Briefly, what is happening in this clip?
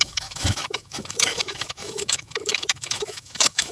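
Metal clicks and clinks of a 14 mm wrench on the fuel injector line nuts of a diesel injection pump as the lines are loosened.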